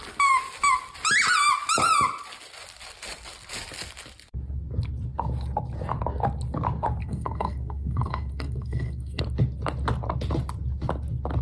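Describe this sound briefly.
Dog biting a squeaky toy, the squeaker letting out loud high squeaks.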